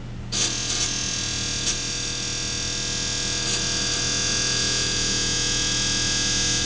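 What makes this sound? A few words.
elevator buzzer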